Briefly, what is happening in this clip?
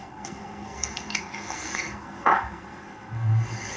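Glass fragrance spray bottle handled close to the microphone: a few sharp clicks of the cap and nozzle.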